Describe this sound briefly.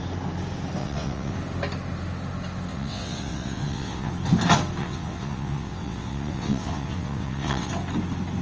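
Diesel engines of a JCB 3DX backhoe loader and a Mahindra 575 DI tractor running steadily as the loader bucket digs soil and dumps it into the tractor's tipper trailer, with a few thuds and metal clunks.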